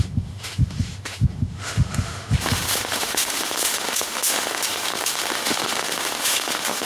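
Quick low thuds of running footsteps, about three a second, give way about two and a half seconds in to a steady pattering hiss like rain.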